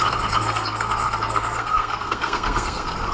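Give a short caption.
Small crawler bulldozer's diesel engine running steadily.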